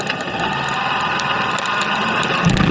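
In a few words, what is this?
motorcycle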